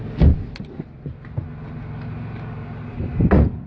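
A thump about half a second in, then a car door slamming shut near the end, over a steady low hum.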